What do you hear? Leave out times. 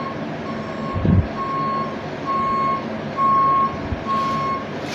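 A vehicle's reversing alarm beeping at one steady high pitch, the beeps evenly spaced and continuing without a break.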